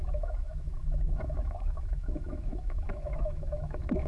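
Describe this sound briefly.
Underwater sound in a murky river.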